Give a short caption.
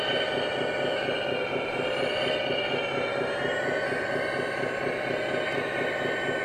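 Scale RC Hitachi Zaxis 330 hydraulic excavator's hydraulic pump whining steadily, its pitch dipping and recovering a few times as the boom and bucket are worked under load.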